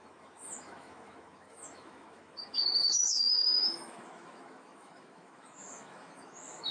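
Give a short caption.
European robin singing: three phrases of high, quickly varied notes with pauses between.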